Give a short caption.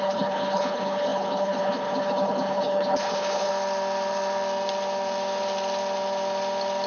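Slabs of tofu frying in oil in a pan, a fine sizzle with small crackles, over a steady whine.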